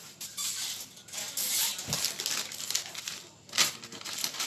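Snack food and its packaging being handled while setting out an aperitif platter: crinkling and rustling with scattered small clicks, a dull knock about two seconds in and a sharp click near the end.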